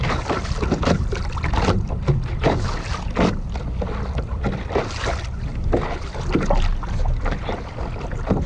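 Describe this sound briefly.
Water slapping and splashing against the nose of a stand-up paddleboard, heard close up, in many irregular small splashes over a steady rush, with wind buffeting the microphone.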